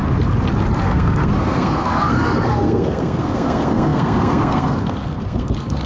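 Wind buffeting the phone's microphone as it is carried along at walking pace, a steady low rumble. About two seconds in there is a brief wavering high-pitched squeal.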